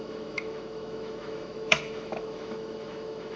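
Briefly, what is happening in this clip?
Small clicks and taps of die-cast toy cars being handled and set on a tabletop.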